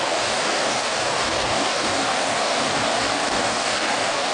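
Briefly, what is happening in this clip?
Water from an ornamental fountain splashing and falling into its basin, a steady, even rush without a break.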